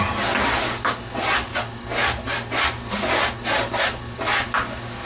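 Paintbrush scrubbing across stretched canvas: a quick run of short, scratchy strokes, about three a second, as paint is laid on in long lines.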